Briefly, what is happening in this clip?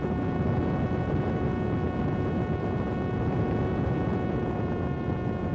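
Parrot Disco fixed-wing drone in flight, heard on board: its electric motor and propeller give a steady whine that holds one pitch, over a loud rush of wind.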